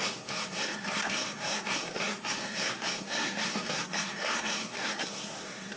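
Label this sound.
stove fuel pump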